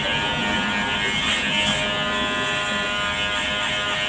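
Electric hair clipper running with a steady buzz as it trims the hair at the side of a man's head.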